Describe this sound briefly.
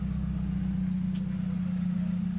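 Lowered Nissan Hardbody pickup's engine running at a slow crawl as the truck rolls past: a steady, even low drone.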